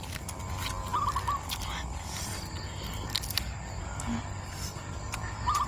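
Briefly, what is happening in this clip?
An animal's call in the forest.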